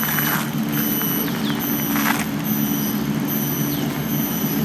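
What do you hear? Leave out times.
Outdoor background sound.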